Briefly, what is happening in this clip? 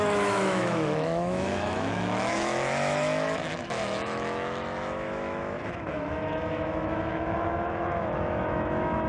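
Gen 2 Kawasaki ZX-10R's 998 cc inline-four sport-bike engine on a drag strip launch.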